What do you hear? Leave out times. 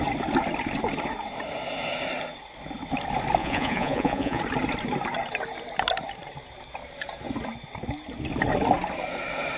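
Scuba regulator breathing, recorded underwater: a quieter hiss on each inhale.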